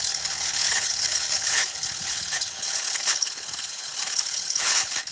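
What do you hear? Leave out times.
Power tool running in long stretches while working on a car's front brake caliper mounting.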